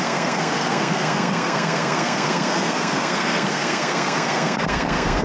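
Steady rush of a shallow river flowing over rocks. About four seconds in, footfalls on the wooden footbridge deck begin as short knocks, with a low rumble on the microphone.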